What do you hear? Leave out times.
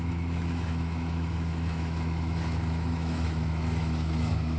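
Steiner 430 tractor's engine running steadily while driving its front flail mower through tall weeds and brush, with scattered sharp cracks and ticks as stems and sticks are chopped.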